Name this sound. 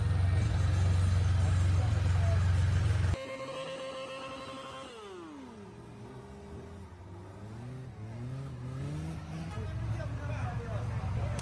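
car engine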